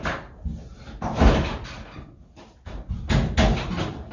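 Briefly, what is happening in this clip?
A clothes dryer being shoved and settled onto a stacking kit on top of a washer: a series of heavy thumps and knocks from the metal cabinets.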